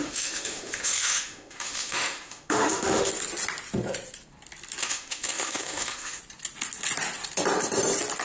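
Sheet of foamed polyethylene rustling as it is unwound from a glass jar of jam, with irregular knocks and clinks of the jar being handled and one sharper knock about two and a half seconds in.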